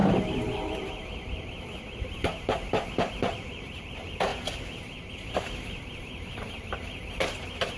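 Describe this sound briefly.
Wooden beehive parts knocking and tapping as they are handled and set in place on the hive.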